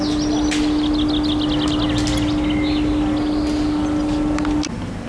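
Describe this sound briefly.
Songbirds singing outdoors in quick high trills of rapidly repeated notes, one trill stepping down in pitch.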